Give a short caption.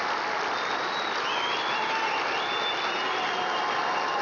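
A large audience applauding steadily.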